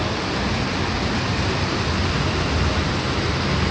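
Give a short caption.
Water from an artificial rock waterfall splashing down into its pool: a steady, even rush of falling water.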